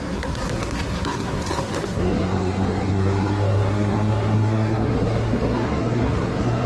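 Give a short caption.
Shallow creek water rushing over rocks, a steady hiss.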